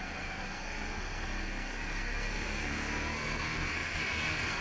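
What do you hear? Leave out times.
Go-kart engine running at speed, heard from onboard the kart with wind and track noise, its pitch rising and falling slightly as the driver works the throttle.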